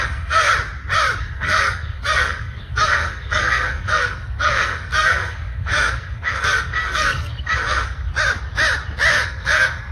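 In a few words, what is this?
crow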